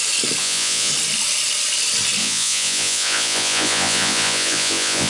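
Cold water from a kitchen tap running steadily into a plastic bowl of seeds in a stainless steel sink.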